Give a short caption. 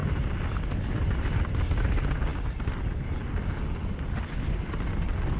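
Wind rushing over an action-camera microphone as a Canyon Strive enduro mountain bike descends a rough, partly icy dirt trail, with knobby tyres rolling over the dirt and the bike knocking and rattling over bumps. A steady loud rush with scattered knocks throughout.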